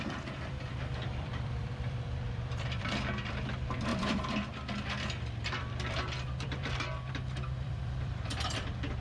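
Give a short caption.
Komatsu PC15 mini excavator's diesel engine running steadily while it works, with frequent knocks and clatter from the machine and its bucket throughout.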